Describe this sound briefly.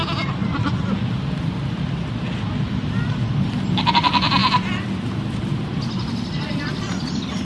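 Goats bleating on and off: about eight separate quavering bleats.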